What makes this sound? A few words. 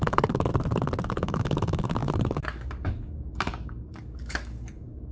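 spoon stirring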